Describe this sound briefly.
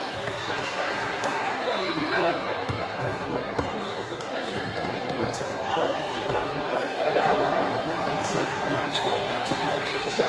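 Basketball game in a large gym: a ball bouncing on the hardwood court, a few short high sneaker squeaks, and players and spectators calling out indistinctly, all echoing in the hall.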